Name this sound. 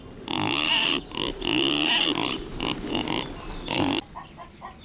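pig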